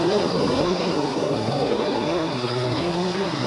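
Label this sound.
jet engine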